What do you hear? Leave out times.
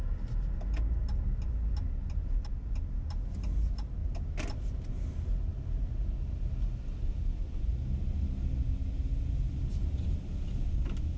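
Car driving, heard from inside the car: a steady low rumble of road and engine.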